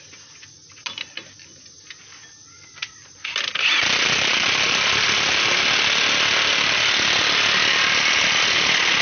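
A Milwaukee impact wrench hammers continuously for about six seconds, starting about three and a half seconds in, tightening the mounting bolts of a new front wheel hub. Before it there are only a few small clicks of parts being handled.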